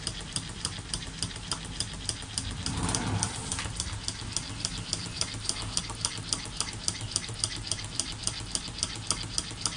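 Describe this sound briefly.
Indian-made copy of a Wiggers Stirling engine running.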